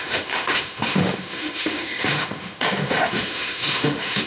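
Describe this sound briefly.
A cardboard shipping box and its packaging being opened and handled: rustling with scattered light clicks and taps.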